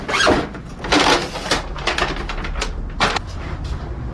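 Zipper of a nylon insulated delivery bag being pulled and the bag handled: a few short rasps over the first two seconds and one more about three seconds in.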